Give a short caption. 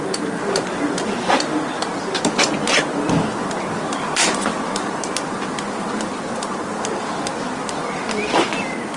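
Irregular sharp clicks and taps over a quiet background.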